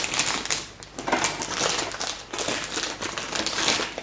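Clear plastic bag crinkling as hands unwrap the Gear VR controller from it, irregular rustling with a short lull about a second in.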